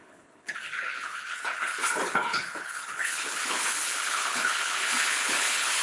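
Chopped garlic and chillies going into hot oil in a large wok: a sudden sizzle starts about half a second in, with a metal spatula scraping and clicking against the wok, then settles into a steady frying hiss.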